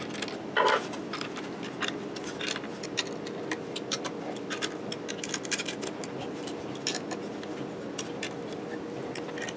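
Allen (hex) key clicking against the steel bolts and aluminium spindle mount as they are tightened down: faint, scattered light metallic ticks, with one brief louder sound about half a second in.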